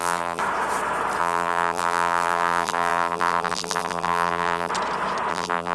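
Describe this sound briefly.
Distant freight train rolling along the valley line, a steady rumble of the wagons on the rails.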